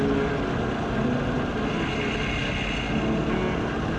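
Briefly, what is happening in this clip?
Motorcycle running steadily along a road.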